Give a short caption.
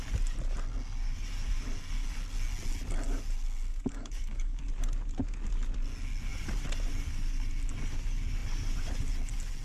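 Enduro mountain bike ridden fast down a loamy dirt forest trail: steady low rumble of tyres and wind on the microphone, with frequent clicks and rattles from the bike over the ground.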